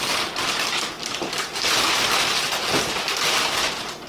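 Thin plastic packaging bags crinkling and rustling as they are handled and shifted, swelling and fading several times.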